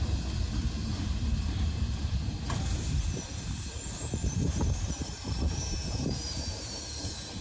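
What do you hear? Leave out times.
Turntable slowly turning with the 0-6-0 steam locomotive Morehead & North Fork No. 12 on it: faint high squeals that glide down in pitch, a few sharp clanks and a steady steam hiss over a low rumble.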